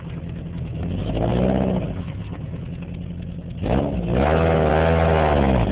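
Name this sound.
car exhaust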